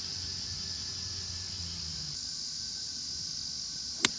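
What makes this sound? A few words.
golf club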